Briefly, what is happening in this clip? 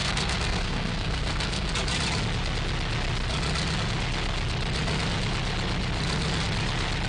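The Hesselman-licence engine of a 1935 Allis-Chalmers KO crawler tractor running steadily and loudly. It is on its first run after more than 50 years unused.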